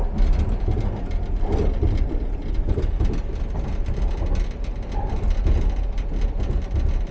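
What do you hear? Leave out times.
Metro Vancouver Expo Line SkyTrain train running along the track: a steady low rumble with frequent irregular clicks and knocks and a faint steady hum.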